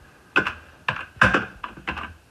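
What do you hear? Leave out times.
Computer keyboard being typed on: about a dozen quick, irregularly spaced key clicks as a short name is keyed in.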